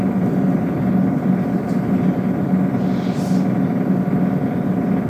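Steady low background hum of the room, unbroken and even, with a faint short hiss about three seconds in.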